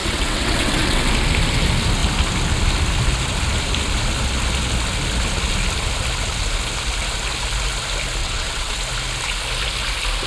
rudolstadt, anger, fountain
At the square in front of the historical Schiller theatre.
The sound of a fountain. In the background traffic and a train passing by.
soundmap d - topographic field recordings and social ambiences
Rudolstadt, Germany, October 2011